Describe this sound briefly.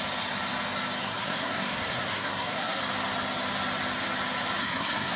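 John Deere tractor engine running steadily under load while driving a PTO-powered spading machine and power harrow, with a steady high whine over the engine.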